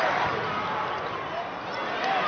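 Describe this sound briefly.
Live basketball game sound in an arena: a ball dribbling on the hardwood, many short sneaker squeaks, and crowd and player voices.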